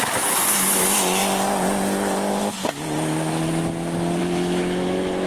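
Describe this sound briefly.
Mitsubishi Lancer Evolution rally car's turbocharged four-cylinder engine running hard at high revs through a wet corner, over the hiss of tyres on the wet road.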